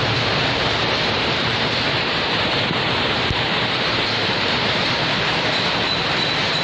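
Many power looms running together: a loud, steady, dense mechanical din, with one sharp click about three seconds in.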